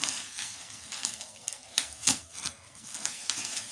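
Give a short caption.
Plastic bubble wrap crinkling as hands pull it off a cardboard box, with many sharp crackles in an uneven stream.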